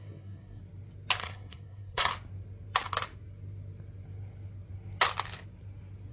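Small plastic dice dropped one handful at a time into a box full of dice, clattering four times, each drop a quick rattle of several clicks.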